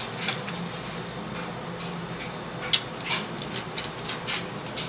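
Cats' paws and claws skittering and tapping on a tiled floor in short, irregular clicks and scrabbles.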